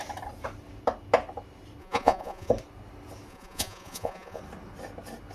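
Scattered light clicks and knocks of a screwdriver and loose metal parts being handled on a radar scanner's metal gearbox casting, about eight in all.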